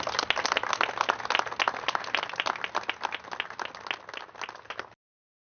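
A group of people applauding, with individual hand claps coming thick and fast for about five seconds. The applause cuts off suddenly near the end.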